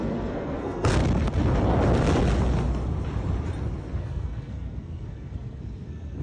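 Blast wave of the Beirut port ammonium nitrate explosion reaching the microphone: a sudden, very loud crack about a second in, then a heavy low rumble for about two seconds that slowly fades.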